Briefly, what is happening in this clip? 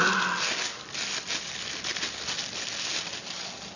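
Clear plastic wrapping crinkling and rustling as a watch is pulled out of it by hand, irregular and crackly.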